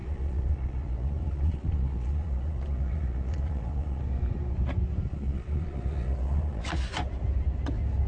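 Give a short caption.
Steady low hum of an idling vehicle engine.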